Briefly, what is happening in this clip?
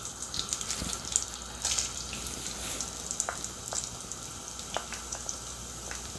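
Crushed garlic frying gently in ghee in a wok: faint, irregular small sizzling pops.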